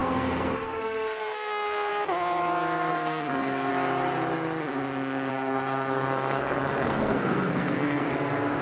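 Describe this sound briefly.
Several endurance race cars, both prototypes and GT cars, running past on track. Their engines overlap, each rising and dropping in pitch in steps through gear changes.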